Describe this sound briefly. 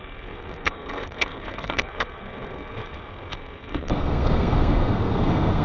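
Dashcam audio from inside a car: steady engine and road noise.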